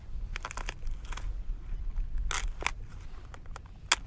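A blue crab's shell cracking and crunching as it is split in half, in a string of short, sharp cracks, the loudest about two and a half seconds and four seconds in.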